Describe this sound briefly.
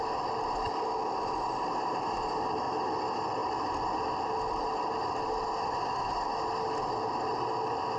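1/16-scale Heng Long T-90 RC tank, heard from the camera on its own hull, driving with a steady whine and drone that does not let up.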